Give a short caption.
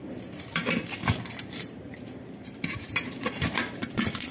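Irregular metallic clinks and scrapes of old aluminium winding wire being pulled out of the stator slots of a 1/2 hp WEG pump motor, the wire ends rattling against the steel core and housing.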